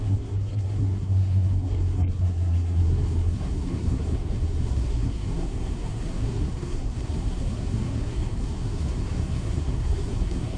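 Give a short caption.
Toyota 4A-G 5-valve twin-cam inline-four running in an AE86 Trueno, heard from inside the cabin while driving.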